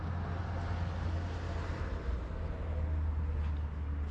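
Steady low rumble of car traffic on the bridge roadway.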